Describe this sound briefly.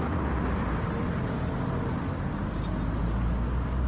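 Street traffic: a car passes by.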